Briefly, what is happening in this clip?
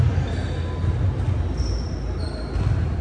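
Basketball game in a large gym: sneakers squeaking on the hardwood court a few times, the ball bouncing, and players' voices over a steady low rumble.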